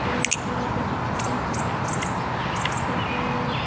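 Two quick sharp clicks about half a second in, typical of a butterfly knife's handles being flipped and latched, then a few faint scattered ticks over low background ambience.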